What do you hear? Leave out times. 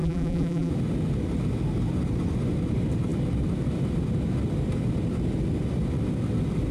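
Steady cabin noise inside a Boeing 737-800 on approach to land: a low, even rumble of its CFM56 jet engines and the air rushing past the fuselage, with a faint steady hum on top.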